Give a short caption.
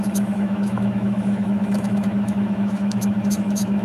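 A steady low hum.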